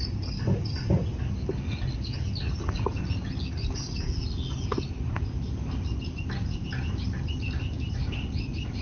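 Chirping of insects and birds: many short high calls repeating at an even pace over a steady low rumble, with a few sharp clicks in the middle.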